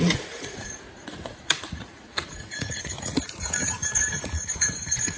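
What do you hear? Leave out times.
Hikers on a forest trail: footsteps and clicking trekking poles with faint voices.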